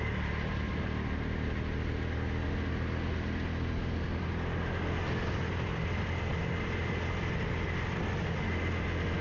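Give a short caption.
Go-kart engine running steadily at speed, heard from the driver's seat.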